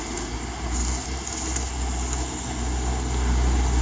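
A vehicle engine idling with a steady low rumble under background noise, with one short click at the very start.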